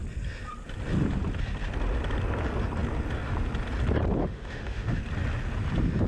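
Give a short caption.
Wind rushing over the helmet or chest camera's microphone, with the low rumble of a Canyon Spectral 29 mountain bike's tyres rolling over a dirt trail.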